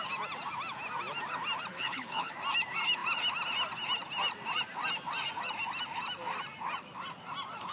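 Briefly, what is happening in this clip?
A colony of gulls calling, many birds at once.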